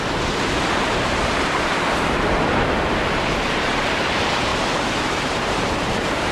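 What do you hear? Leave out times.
Rough sea in a strong wind: a steady rush of choppy, breaking waves and wind, swelling and easing slightly.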